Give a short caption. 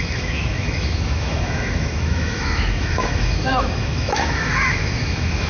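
Badminton rackets hitting a shuttlecock in a rally.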